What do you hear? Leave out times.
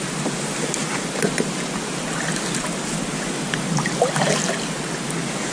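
Fishing kayak afloat with water lapping quietly at the hull, broken by a few sharp knocks of gear or paddle on the hull.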